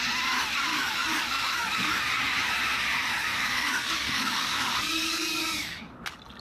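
Small FPV quadcopter's four BetaFPV 1103 brushless motors with 2-inch props, whining with a pitch that wavers as the throttle changes while the drone drives across the pool surface. The motors cut off suddenly about five and a half seconds in, as the drone ends up flipped upside down on the water.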